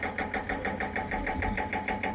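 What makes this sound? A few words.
machine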